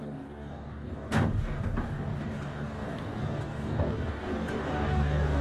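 Cable car cabin running with a steady low hum, a sharp loud clunk about one and a half seconds in, and a low rumble growing louder near the end.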